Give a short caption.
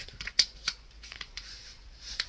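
Sheet of printer paper being folded by hand into a paper airplane: light rustling with irregular small crisp ticks and crackles as fingers press the folded layers flat and run along the creases.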